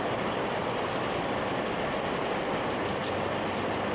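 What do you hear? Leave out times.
Heavy tropical-storm rain falling steadily, a dense, even hiss of downpour.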